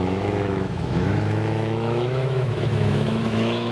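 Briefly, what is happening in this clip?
An off-road 4x4's engine revving hard while the vehicle drives through water. The pitch rises and falls several times.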